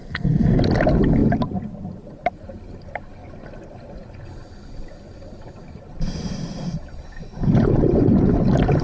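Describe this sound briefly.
Scuba diver breathing through a regulator underwater.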